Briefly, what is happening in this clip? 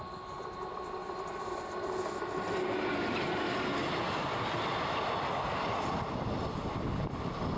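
Indian Railways express train of ICF passenger coaches passing close by at speed.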